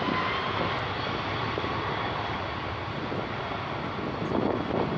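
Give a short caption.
Boeing 777 twin-jet airliner's turbofan engines running as it rolls along the runway for departure.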